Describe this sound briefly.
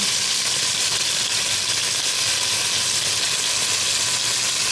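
Beef rouladen sizzling and spitting as they brown in hot oil in a pot, turned now and then with tongs.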